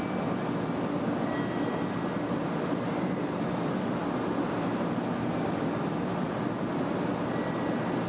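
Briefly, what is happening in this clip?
Steady rushing hum of a JR West 500 series Shinkansen standing at the platform with its onboard equipment running, with a few faint short high tones now and then.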